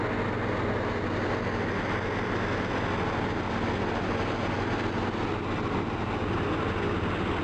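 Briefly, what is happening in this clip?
Engine-driven rice thresher running steadily while threshing rice stalks, a loud, even machine hum under the rush of straw going through the drum.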